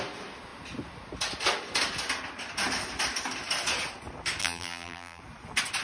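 Irregular metal clanks and rattles from a car transporter's ramps and deck during unloading, a dozen or so short knocks over a low rumble.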